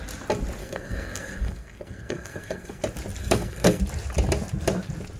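Labrador retriever puppies, three weeks old, lapping and slurping moist dog-food gruel from stainless steel bowls, with irregular clicks of tongues, teeth and paws against the metal.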